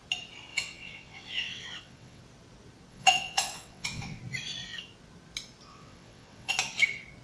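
Metal spoon clinking against a ceramic mug while scooping ice cream: about eight light clinks, each with a short ring, spaced irregularly.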